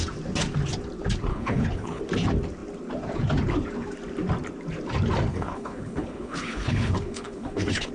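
Wind on the microphone and water noise around a small open fishing boat, with scattered irregular knocks and clicks.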